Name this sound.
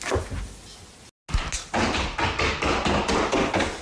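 goat hooves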